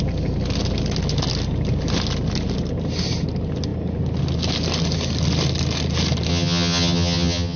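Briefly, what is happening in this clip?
Close-miked chewing and crunching of food, with scattered sharp clicks and crackles.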